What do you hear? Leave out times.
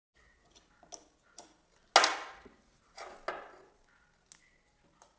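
Clicks and knocks of metal battery clamps being clipped onto a 12 V battery's terminals while the inverter is handled.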